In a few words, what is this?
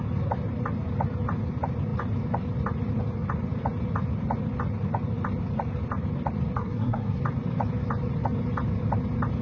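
hazard lights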